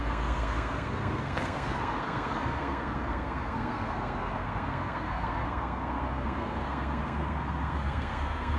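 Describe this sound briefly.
Mercedes S63 AMG engine idling with a steady low hum.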